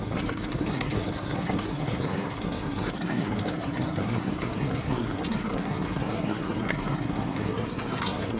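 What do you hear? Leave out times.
Water being poured from a glass jug into a pan of yogurt-and-spice masala frying in oil, over steady sizzling with scattered crackling pops.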